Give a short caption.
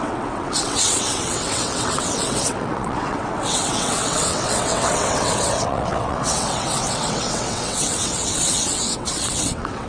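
Aerosol spray-paint can hissing in long bursts with short pauses between them as lines are sprayed onto a corrugated metal wall.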